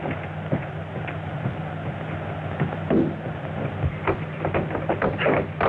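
Steady hiss and low hum of an early-1930s optical film soundtrack. About two and a half seconds in, irregular short knocks join it.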